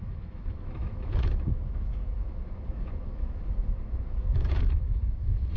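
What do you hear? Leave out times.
Steady low rumble of wind and road noise on a moving GoPro's microphone, broken by a few sharp knocks.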